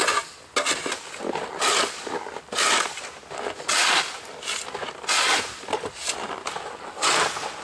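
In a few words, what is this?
snow shovel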